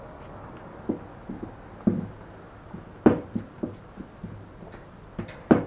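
Wooden rolling pin knocking and rolling on a wooden board as a ball of dough is rolled flat: a string of dull wooden knocks, the loudest about halfway through and again near the end.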